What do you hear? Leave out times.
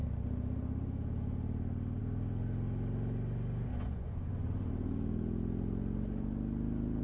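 2015 Harley-Davidson Freewheeler trike's V-twin engine on its factory exhaust, heard from the rider's helmet. It runs at low revs for the first part.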